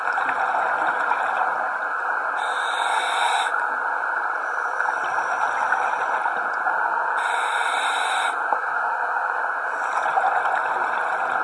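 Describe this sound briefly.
Scuba diver breathing through a regulator, heard underwater.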